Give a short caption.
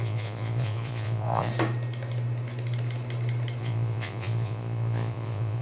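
Two metal spatulas chopping and scraping ice cream mixture on a stainless steel cold plate: quick metallic taps and scrapes in an uneven rhythm, over a steady low hum.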